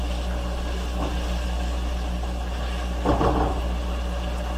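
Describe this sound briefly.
Spatula stirring and scraping diced onion, celery and carrot in a nonstick pot over a steady low hum.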